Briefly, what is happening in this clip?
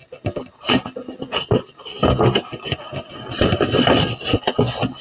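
Paper handling on a picture book: a few soft taps and rustles as the hand moves over the page.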